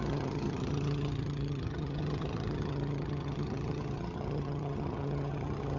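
Mud Skipper 7.5 HP surface drive mud motor running steadily at cruising throttle, pushing the jon boat along at about 8 mph.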